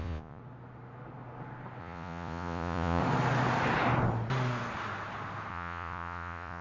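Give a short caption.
2011 MINI Cooper S Countryman's turbocharged 1.6-litre four-cylinder engine and tyres as the car drives past, heard across several abrupt shot changes.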